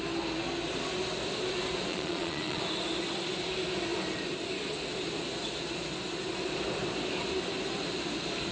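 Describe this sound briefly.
Electric go-karts running around an indoor track: a steady, loud whir with a wavering hum.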